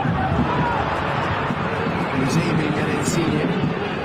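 Soccer match broadcast audio at low volume: steady stadium crowd noise with a commentator's voice faintly over it.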